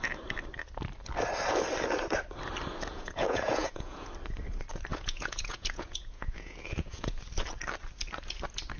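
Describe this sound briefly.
Close-miked eating sounds of braised beef bone marrow.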